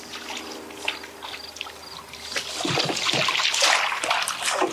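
Hooked fish splashing and thrashing at the water's surface as it is brought alongside the boat and netted, the splashing getting louder about halfway through.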